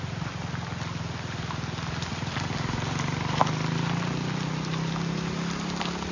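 An engine running steadily, with scattered small clicks over it.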